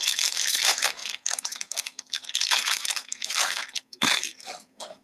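Foil hockey-card pack wrapper crinkling as it is handled and torn open, with cards shuffling between the fingers. The crinkling comes in several spells, loudest in the first second and again around three seconds in.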